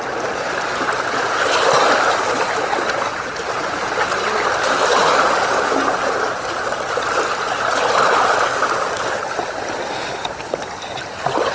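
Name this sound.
waves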